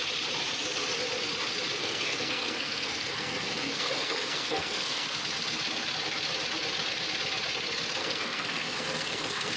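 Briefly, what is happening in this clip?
Plastic grinder driven by a stationary engine, running steadily while it shreds plastic scrap: a dense, even chopping clatter of plastic over the engine's running note.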